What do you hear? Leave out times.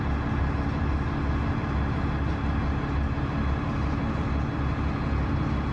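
Inside the cabin of a 2002 Gillig Advantage transit bus: its six-cylinder Cummins ISC diesel engine and drivetrain running steadily with a constant low drone.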